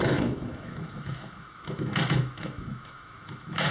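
Hand pop-rivet tool being squeezed to set a rivet through a metal edge strip. It gives three sharp clacks, about a second and a half to two seconds apart.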